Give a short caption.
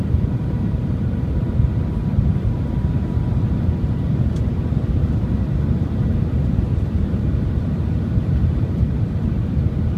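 Cabin noise of the Shanghai Transrapid maglev train cruising at about 300 km/h: a steady low rumble and rush of air with a faint steady whine above it.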